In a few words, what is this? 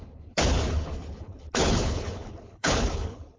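door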